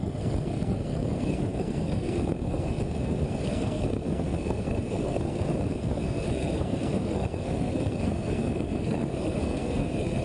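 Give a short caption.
Kawasaki motorcycle on the move, its engine running under a dense rush of wind noise on the helmet-mounted camera's microphone.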